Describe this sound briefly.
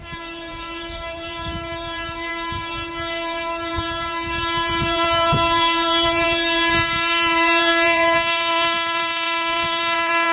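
Indian Railways WAP-4 electric locomotive hauling an express at high speed, sounding one long continuous horn blast as it approaches.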